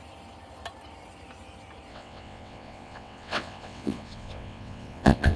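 Knocks and clunks from handling an old NuTone bathroom exhaust fan's metal housing and motor assembly: two light knocks in the middle and two louder sharp ones near the end.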